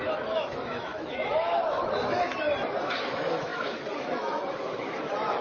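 Indistinct chatter of several voices talking over one another, with no single clear speaker.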